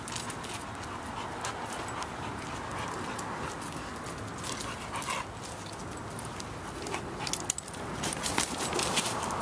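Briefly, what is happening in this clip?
A dog struggling on a leash, jumping up at its handler, panting and scuffling, with frequent sharp clicks and jingles from its collar and leash hardware throughout.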